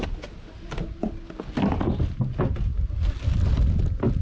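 Cardboard box and packing being handled: irregular knocks, scrapes and crackles about a second apart, over wind rumbling on the microphone.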